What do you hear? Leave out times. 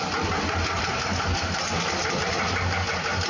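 Diesel engines of Komatsu earthmoving machines, a D31P bulldozer and PC200 excavators, running under work with a steady mechanical drone.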